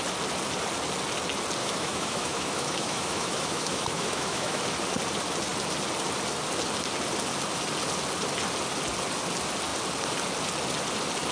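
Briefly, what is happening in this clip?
Heavy rain falling steadily, a dense even hiss, with a few sharp ticks scattered through.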